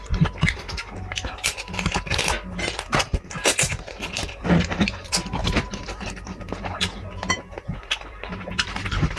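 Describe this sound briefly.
Close-miked eating: wet chewing, lip smacking and many sharp mouth clicks and crunches as bone-in meat and bread are bitten and chewed, with fingers tearing at the food.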